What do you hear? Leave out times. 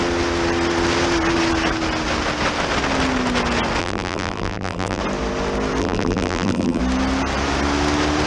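Motorcycle engine running hard at high revs, with wind rushing over the microphone.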